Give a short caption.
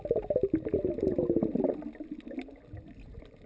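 Muffled water sound through an underwater camera housing.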